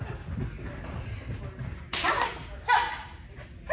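A dog giving short barks and yips: a harsh bark a little past halfway, then two higher, shorter yips near the end.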